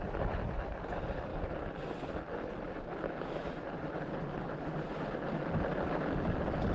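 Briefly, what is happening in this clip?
Riding noise of a fat bike on a packed-snow trail: a steady rush of tyre noise and air on the camera.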